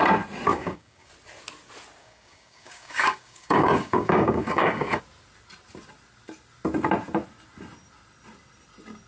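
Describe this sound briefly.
Wooden boards knocking and clattering against each other as they are handled, in three bursts of several quick knocks.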